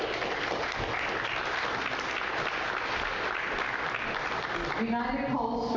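Audience applauding. The clapping dies away a little after four and a half seconds in, and a person's voice takes over.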